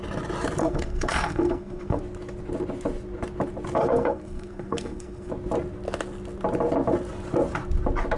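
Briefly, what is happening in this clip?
A cardboard shipping box being unpacked by hand: packing tape slit with a scalpel and peeled away, cardboard flaps pulled open and bubble wrap handled. The result is irregular scraping, tearing and crinkling with scattered sharp clicks.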